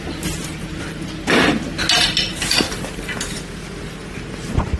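Small metal fittings (bolts, nuts and washers) clinking and tapping against the tile floor and the metal chair leg as the leg's anchor bolts are fitted. The sharpest clink comes about a second in, followed by scattered lighter clicks.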